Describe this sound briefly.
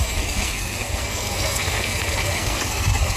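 Koi pond water trickling and splashing steadily, a continuous running-water sound with a low rumble underneath.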